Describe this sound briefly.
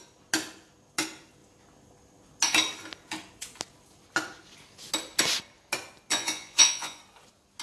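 Metal ladle clinking and scraping against a bowl and an aluminium cooking pot as liquid is scooped and ladled in.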